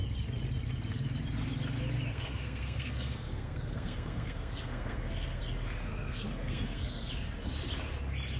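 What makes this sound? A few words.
motorcycle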